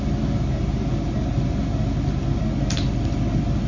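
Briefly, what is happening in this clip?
Steady low hum and rumble of a small hospital room.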